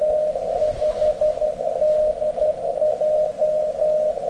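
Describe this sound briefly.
33-centimetre amateur radio CW beacon VE3WCC received on an RTL-SDR dongle in SDR#'s CW mode: a mid-pitched Morse tone keyed on and off over a narrow band of receiver hiss.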